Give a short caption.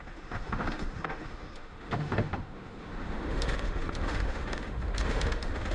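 Mountain bike riding down a rough dirt trail: wind rumbling on the microphone, tyres running over the ground, and frequent rattles and knocks from the bike over bumps.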